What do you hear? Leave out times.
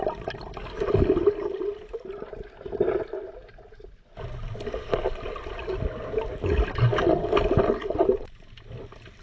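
Muffled underwater water noise from a submerged camera: gurgling and sloshing with irregular louder rushes, like bubbles or water churning past the housing.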